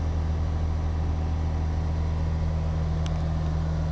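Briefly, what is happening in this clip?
Diesel engine of a large mobile crane running steadily under load with a low, even hum.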